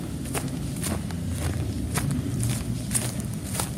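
Footsteps on grass and dirt, about two steps a second, faint and even.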